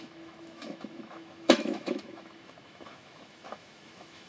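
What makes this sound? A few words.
speech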